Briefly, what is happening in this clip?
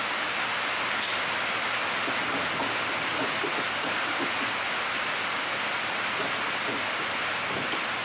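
Steady hiss of rain falling, even and unbroken.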